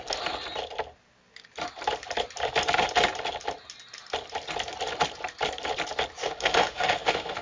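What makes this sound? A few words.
toy robot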